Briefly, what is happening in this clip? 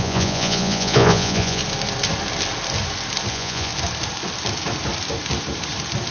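Fusilli pasta with grated cheese sizzling in a nonstick frying pan while a slotted spatula stirs and tosses it, scraping and clicking against the pan, with a few louder knocks. The cheese is being stirred in to melt.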